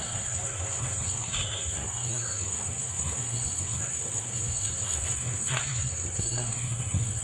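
A steady, high-pitched insect drone, with a few faint rustles.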